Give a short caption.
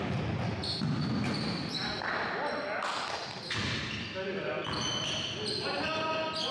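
A basketball bouncing on a hardwood gym floor as it is dribbled, with repeated thuds, while players' voices call out in the reverberant gymnasium.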